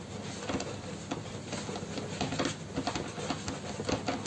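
Fingertip rubbing black oil pastel into paper to blend it: faint, irregular scratchy rubbing with scattered small ticks.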